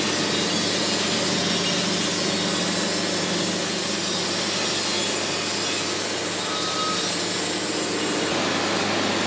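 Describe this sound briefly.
Wood-Mizer LT70 band sawmill running steadily while sawing a log, a continuous mechanical drone with an even engine hum underneath.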